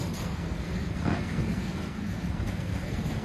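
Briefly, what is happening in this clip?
Norfolk Southern train rolling past a grade crossing: a steady low rumble of cars and wheels, with clickety-clack over the rail joints and a little wheel squeal.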